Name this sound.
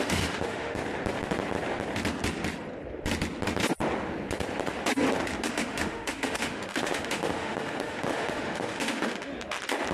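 fireworks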